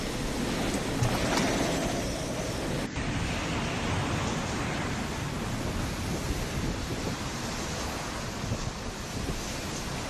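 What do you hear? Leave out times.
Hurricane-force wind and driving rain: a dense rushing noise that swells and eases with the gusts, with wind buffeting the microphone.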